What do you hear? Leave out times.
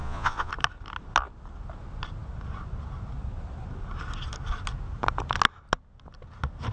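Sharp metallic clicks and clinks of a steel exhaust-manifold stud and its two locked nuts being handled, in irregular clusters, over a low rumble.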